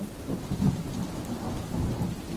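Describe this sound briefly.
Steady rain with two loud rolls of thunder.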